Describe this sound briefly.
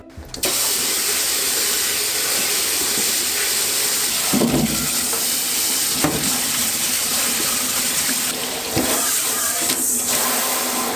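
Kitchen tap spraying water into a stainless steel sink, rinsing cherry tomatoes in a metal bowl.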